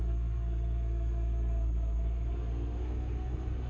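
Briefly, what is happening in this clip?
Ford Fiesta Super1600 rallycross car's 1.6-litre four-cylinder engine running at low speed, a loud steady drone heard from inside the stripped cabin.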